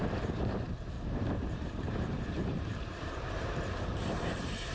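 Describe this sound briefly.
Wind buffeting the microphone of a camera on a moving bicycle, a steady low rumble mixed with tyre noise on the road.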